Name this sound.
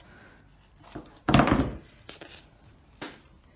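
adhesive tape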